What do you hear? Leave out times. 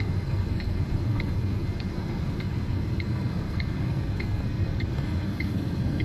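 Steady low road and tyre rumble inside an electric car's cabin while driving.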